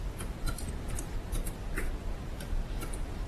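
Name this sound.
keyboard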